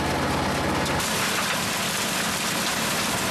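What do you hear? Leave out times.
Wirtgen WR 2400 cold recycler's diesel engine running hard while its milling rotor grinds up the asphalt road surface: a loud, steady mechanical din with a low engine hum under a dense grinding hiss.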